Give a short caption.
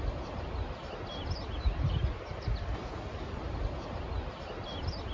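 Wind gusting across the microphone.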